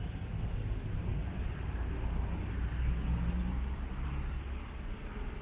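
City road traffic: a steady low rumble of vehicle engines with tyre noise, swelling slightly a little past the middle as a vehicle passes.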